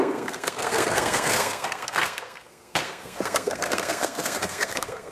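Cardboard box and packing material rustling and crackling while a vacuum cleaner is unpacked by hand. There are two loud stretches, the second starting suddenly after a short lull about two and a half seconds in.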